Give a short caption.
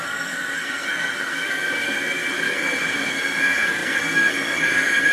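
Monsieur Cuisine Plus food processor running at speed 5.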